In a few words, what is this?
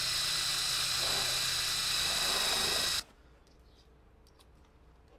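drill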